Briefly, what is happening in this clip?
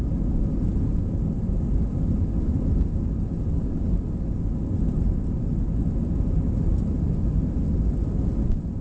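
Airbus A320 cabin noise from a seat behind the wing as the jet rolls along the runway: its IAE V2500 turbofans and the airflow give a steady, loud rumble with a faint steady hum.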